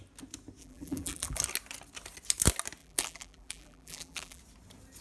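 Thin plastic film on a ZURU 5 Surprise Mini Brands capsule crinkling and tearing as fingers peel it off, a run of crackles with one sharp snap about two and a half seconds in.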